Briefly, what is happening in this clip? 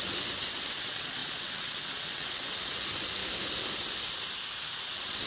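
Compressed air hissing steadily from a gravity-feed spray gun, blown over a freshly sprayed coat of primer to flash it off until it goes matte.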